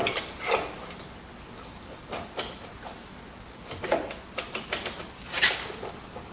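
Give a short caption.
Irregular light metallic clicks and knocks from hand work at the lift-cylinder mount of a Bobcat T300 skid steer's boom, as the cylinder pin is lined up.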